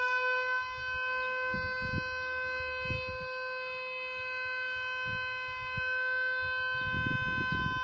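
Outdoor warning siren sounding a steady, high single tone with strong overtones, held at full pitch after winding up.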